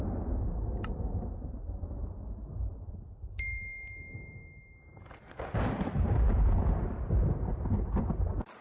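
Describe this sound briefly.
Thunder rumbling.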